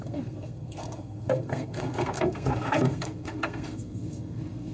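A plastic toy horse trailer handled close to the microphone: a few light clicks and knocks, the sharpest about one and a half, two and a half and three seconds in, over a low steady hum.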